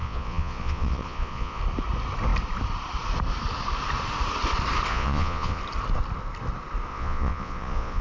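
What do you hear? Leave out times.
Surf washing and churning around a wading angler, with heavy wind buffeting on a body-worn action camera's microphone.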